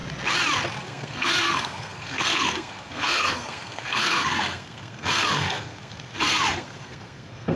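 Cordless drill driving screws into the MDF frame to fasten the mirror clips, in short trigger bursts about once a second, each whine falling in pitch as the motor spins down. Two sharp clicks near the end.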